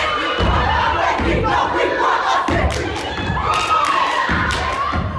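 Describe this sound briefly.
A shouted chant from a step team.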